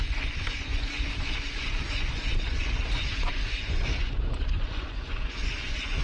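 Mountain bike ridden fast down a dirt trail: heavy wind rumble on the action-camera microphone over tyre noise, the rattle of the bike, and the buzz of the DT Swiss 350 rear hub's ratchet freewheel while coasting.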